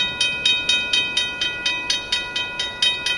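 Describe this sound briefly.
Railway level-crossing warning bell ringing in rapid, even strokes, starting suddenly as the crossing signals activate for an approaching train.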